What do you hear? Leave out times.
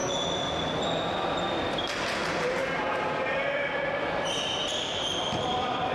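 A basketball bouncing on a wooden gym floor and sneakers squeaking on the court during play, with players' voices, all echoing in a large hall.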